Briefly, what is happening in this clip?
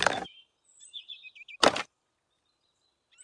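Sharp clacks and taps of small plastic and wire pieces being picked up and set down, about fifteen separate knocks at uneven intervals, with short bird chirps between them.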